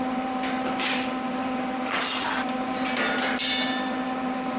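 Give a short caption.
Sharp metal clanks and knocks of steel parts being handled over a steady hum.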